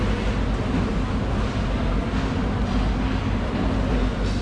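A steady low mechanical rumble with a constant hum.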